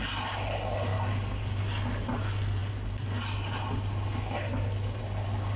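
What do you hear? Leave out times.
A spatula scraping and knocking against a steel wok as rice noodles and vegetables are tossed, over a faint sizzle. The scrapes come in clusters.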